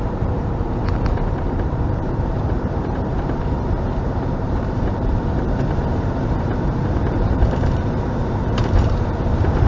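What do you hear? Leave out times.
Steady engine and road noise of a vehicle driving, heard from inside the cab, with a steady hum running through it.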